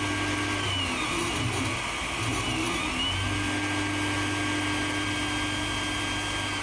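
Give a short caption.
Creality Ender 3 Pro 3D printer running a print.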